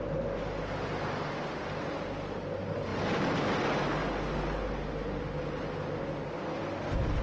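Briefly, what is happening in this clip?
Rough sea with wind: waves surging and breaking.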